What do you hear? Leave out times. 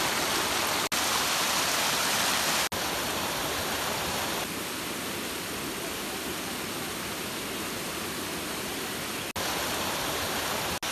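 Fast river water rushing over rocks and whitewater below a low weir: a steady, strong flow. It has several brief gaps.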